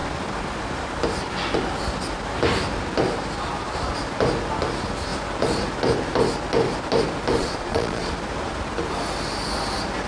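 Chalk scratching and tapping on a blackboard as a word is written by hand: a run of short strokes, busiest about five and a half to seven and a half seconds in.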